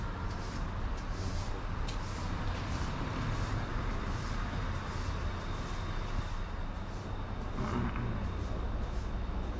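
Steady low street rumble of passing traffic, with the walker's footsteps about twice a second and a brief distant voice near the end.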